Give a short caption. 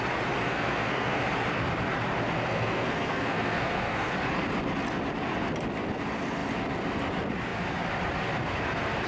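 Diesel semi-truck engine idling steadily under a continuous rushing noise at a fuel island.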